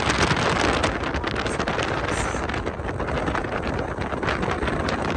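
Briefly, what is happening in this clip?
Wind rushing and buffeting over the microphone at the open window of a moving car, with the car's low road noise underneath. It starts suddenly and runs on with a heavy, uneven rush.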